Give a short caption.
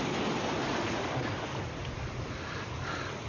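Sea surf washing in over shoreline rocks and draining back.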